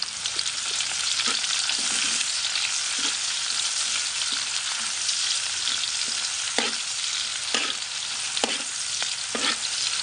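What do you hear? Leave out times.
Chopped garlic and sliced shallots sizzling steadily in hot oil in a metal wok.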